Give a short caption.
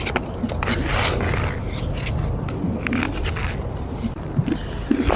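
Figure skate blades scraping and carving on sea ice in short strokes at uneven intervals, over a faint low rumble.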